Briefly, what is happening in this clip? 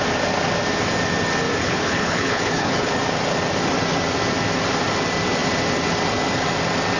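Helicopter engine and rotors heard from inside the cabin in flight: a loud, steady drone with a few steady whining tones running through it.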